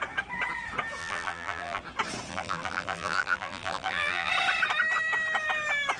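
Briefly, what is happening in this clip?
Hens clucking while pecking rapidly at a handful of fresh azolla held to wire mesh, their beaks making fast clicking taps.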